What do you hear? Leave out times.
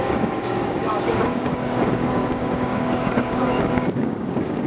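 Small boat's outboard motor running steadily, with rushing water and wind on the microphone.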